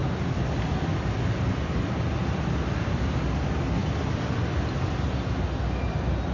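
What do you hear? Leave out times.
Railway station concourse ambience: a steady low rumble fills the hall.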